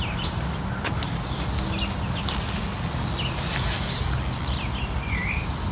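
Small birds chirping in the background, short high calls scattered throughout, over a steady low rumble, with a few faint clicks.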